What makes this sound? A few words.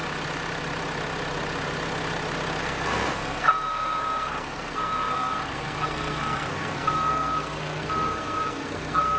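travel lift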